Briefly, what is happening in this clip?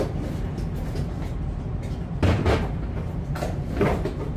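Handling knocks and clunks of reel boxes and gear being moved about on a workbench.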